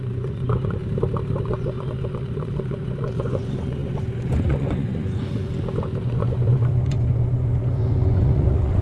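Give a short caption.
Boat's outboard motor running steadily under way.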